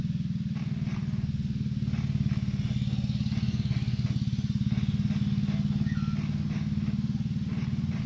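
An engine running steadily, a low even hum with a rapid pulsing beat.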